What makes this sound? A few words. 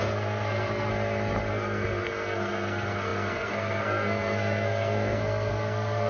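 boat engine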